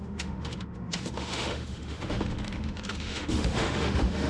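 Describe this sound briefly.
Rummaging through junk in a dumpster: an irregular run of crunching, crackling and clattering as debris is shifted and broken.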